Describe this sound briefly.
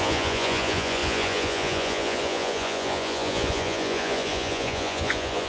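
Clear mountain river rushing and splashing over rocks and boulders in shallow rapids.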